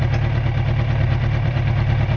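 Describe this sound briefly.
1991 Yamaha FZR1000 inline-four engine running at a steady cruising speed, heard from the bike while riding.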